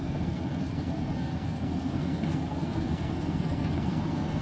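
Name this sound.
combine harvester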